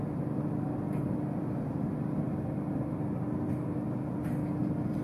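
Steady low hum of a large sports hall's room noise, with one constant low tone under a hiss and a few faint ticks.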